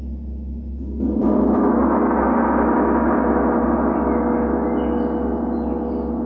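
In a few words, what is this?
gong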